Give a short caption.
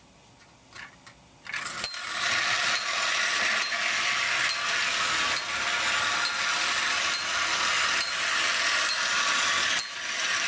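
Marx clockwork toy train: a few faint clicks while the locomotive is in hand.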